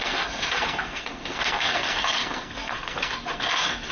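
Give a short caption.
Plastic parts of a 4moms baby product's hoop frame clicking and rattling as they are handled, with fabric rustling against the frame.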